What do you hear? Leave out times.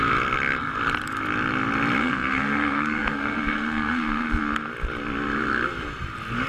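Enduro dirt bike engine heard from the bike itself, pulling hard under acceleration, its revs climbing and dropping back at each gear change several times over.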